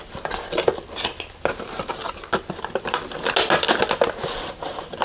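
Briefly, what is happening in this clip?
Clear tape and plastic film being picked at and peeled off a small cardboard product box.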